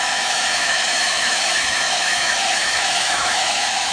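Handheld hair dryer running steadily, a constant rush of blown air with a faint whine. It is blowing hot air onto a freshly painted leather car seat patch to dry the coat of leather paint.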